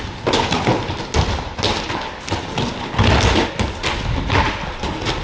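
Irregular thuds and thumps of wrestlers' hands, feet and bodies landing on a foam wrestling mat during warm-up cartwheels and rolls, in a large gym hall.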